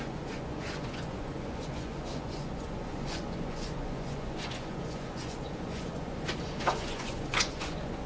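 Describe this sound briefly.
Soft, scattered strokes of a curved butcher's knife slicing fat away from a beef chuck roll, with the meat handled on a wooden board, over a steady low room hum.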